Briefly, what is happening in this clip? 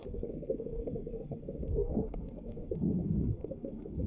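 Muffled water sloshing and gurgling, heard through a camera held underwater while snorkelling.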